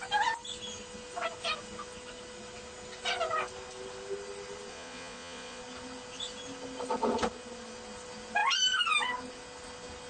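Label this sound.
animal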